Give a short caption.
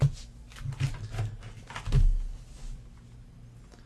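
Hands clearing a desk: scattered knocks, taps and light rubbing as things are moved about.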